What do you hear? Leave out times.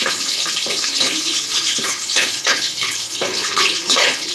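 Cashew nuts and whole spices frying in hot oil in an aluminium pressure cooker: a steady crackling sizzle. Through it come many short clicks and scrapes as a slotted metal spatula stirs against the pan.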